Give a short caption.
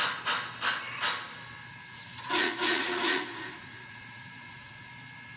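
Sound system of an MTH RailKing Imperial Union Pacific Big Boy 4-8-8-4 model locomotive.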